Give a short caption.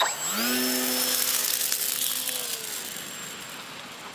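A flock of geese honking continuously as they fly off, many short overlapping calls.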